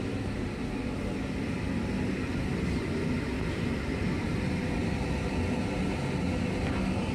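Steady low rumble of room noise with a faint even hum underneath, no distinct events.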